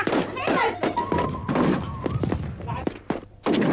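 People talking, with several short, sharp knocks or thuds between the words.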